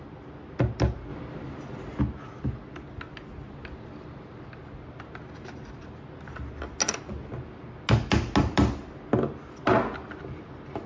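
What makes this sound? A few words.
mallet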